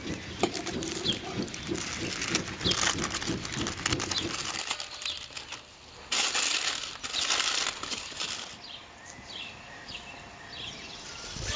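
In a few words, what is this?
rooster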